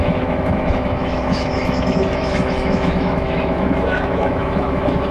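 City bus engine running steadily, with a steady hum and road noise throughout.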